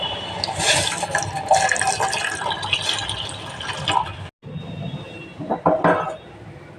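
Milk poured in a stream into boiling tea in a steel pot, splashing and bubbling, cutting off abruptly partway through. Then fainter bubbling with two brief knocks.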